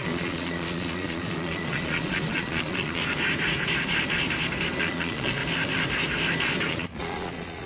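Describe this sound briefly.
Oscillating spindle sander running, a whirring noise with a fast flutter, as a rosewood bridge blank is sanded against its drum.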